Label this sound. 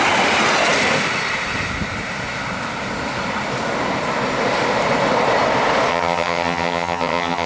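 train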